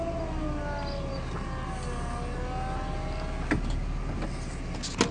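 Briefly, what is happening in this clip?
BMW E46 convertible's electro-hydraulic soft-top pump whining as the top raises.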